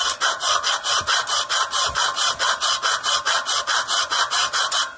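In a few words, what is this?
hand file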